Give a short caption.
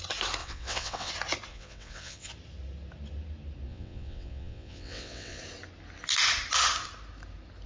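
Hands handling an acetate sunglasses frame and its lenses: scattered clicks, taps and rustling.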